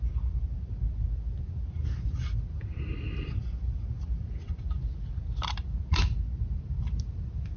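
Light metal clicks as a vintage Ronson PAL cigarette case-lighter is handled, with a short scrape in the middle. About two-thirds of the way through comes one sharp metallic snap as its top is thumbed down to strike and light the petrol lighter.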